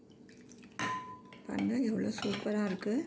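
A spoon stirring milk sarbat in a glass bowl knocks once against the glass about a second in, giving a short clink that rings briefly.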